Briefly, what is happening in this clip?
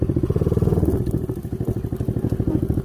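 Small 125cc geared ATV engine running under load, its revs rising and falling as it is ridden.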